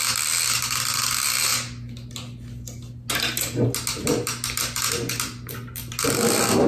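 Line-counter fishing reel clicking rapidly as it is worked and cranked by hand, in two runs of clicks with a pause of about a second and a half between them, then a brief louder rasp near the end.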